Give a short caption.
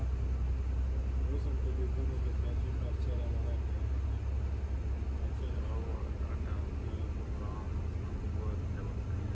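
Steady low rumble of a coach bus's engine and tyres at motorway speed, heard from inside the cabin.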